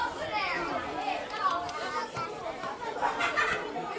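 Overlapping shouts and calls of young footballers and their coach during play, several voices at once with no clear words.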